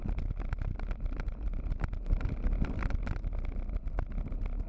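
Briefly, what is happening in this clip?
Mountain bike ridden fast, heard from a GoPro riding on it: steady wind rumble on the microphone and tyre noise.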